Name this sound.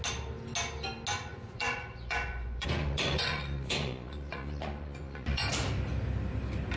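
metal tools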